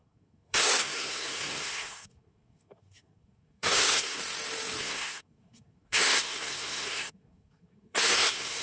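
Skil jigsaw cutting through a wooden broomstick dowel in four short runs of about a second and a half each. Each run starts louder and then settles into a steady cutting noise.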